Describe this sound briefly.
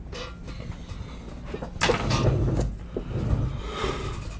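A trading card in a soft plastic penny sleeve being handled and slid against a rigid plastic top loader.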